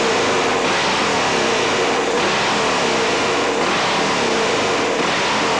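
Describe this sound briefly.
Drag-sprint motorcycle engine revved hard and repeatedly, the pitch swinging up and down without a break.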